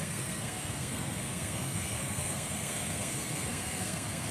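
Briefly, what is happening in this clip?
Steady rush of the swift river water, an even low noise that does not change.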